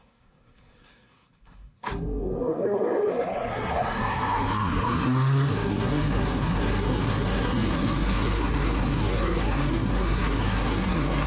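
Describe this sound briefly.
A few knocks and clicks.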